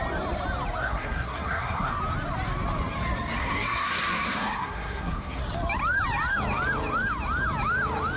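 Police car siren on a fast yelp, its pitch sweeping up and down about three times a second, over car engine and road noise. The yelp drops out for a few seconds around the middle, where a louder burst of noise comes through, then resumes.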